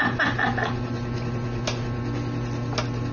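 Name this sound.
laughter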